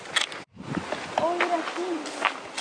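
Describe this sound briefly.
Footsteps crunching on a dirt and gravel path.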